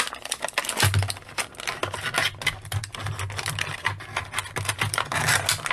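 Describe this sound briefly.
Clear plastic packaging crinkling and clicking as an action figure and its cape are worked out of a plastic tray and bag.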